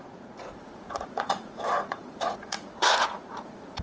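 Hard plastic marker blocks for 3D scanning clicking and knocking as they are set down one by one on a plastic turntable: about ten irregular clacks, the loudest about three seconds in.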